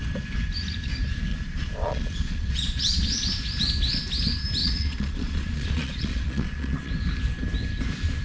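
Small songbird outdoors giving a quick run of about eight chirps about two and a half seconds in, and a fainter few near the end, over a steady thin high tone and a low outdoor rumble.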